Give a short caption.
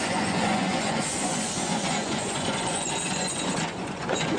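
Vintage heritage streetcar rolling past close by on street-running track, its wheels rumbling steadily on the rails.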